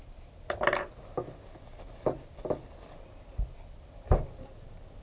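Clinks and knocks of metal motorcycle front-fork parts being handled while the fork tube is wiped with a rag: about half a dozen sharp taps spread through, the loudest a little under four and a half seconds in.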